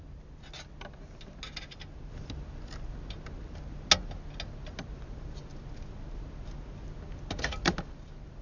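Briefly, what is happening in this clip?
Clicks and light plastic-and-metal rattles as a car radio head unit is worked out of the dashboard and its rear plugs are handled.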